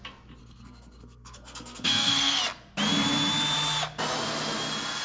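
Cordless drill driving a socket on the blower wheel's hub nut, run in three bursts of about half a second to a second each with a steady high whine. The pitch sags as the first burst stops. A few light clicks of handling come first.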